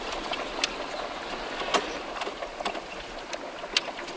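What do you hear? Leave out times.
Fast-forwarded outdoor ambience.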